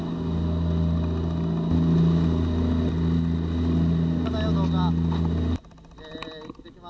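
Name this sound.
boat engine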